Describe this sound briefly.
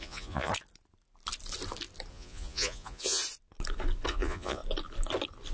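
Close-miked crunchy biting and chewing of food, in stretches of crackling chews broken by several brief silences.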